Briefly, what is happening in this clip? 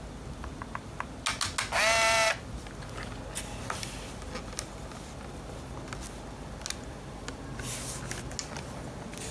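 Olympus Trip AF 51 compact film camera: a few sharp clicks of the shutter release.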